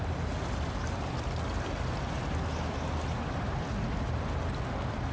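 Japan Coast Guard patrol ship PLH21 Fusou under way: a steady low rumble with the rushing wash of its bow wave and wake over it.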